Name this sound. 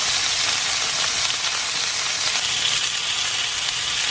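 frying food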